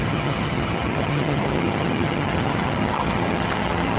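Steady low outdoor background rumble and hiss, with one short click about three seconds in.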